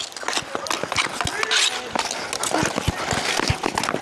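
Rapid, irregular clacks and taps of ball hockey play on a sport court: sticks hitting the court and ball, and running footsteps, with faint voices mixed in.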